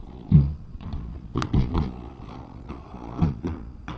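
Inline skate wheels rolling on pavement, with a low rumble and scattered knocks and thumps; the loudest is a sharp knock about half a second in.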